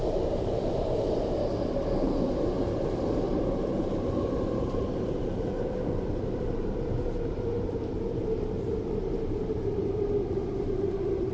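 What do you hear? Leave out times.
Interior of an MTR IKK-train (SP1900) electric multiple unit slowing into a station: over a steady running rumble.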